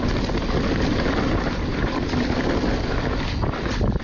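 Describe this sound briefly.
Wind rushing over the microphone during a mountain bike descent, with the bike's tyres and frame rattling and knocking over rough ground.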